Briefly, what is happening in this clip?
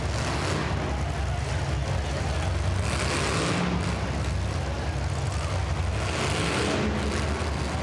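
Several demolition derby cars' engines running together in a loud, rough rumble.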